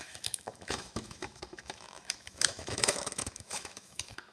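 Cardboard toy packaging being handled and pulled apart: crinkling and rustling with a string of quick clicks and taps.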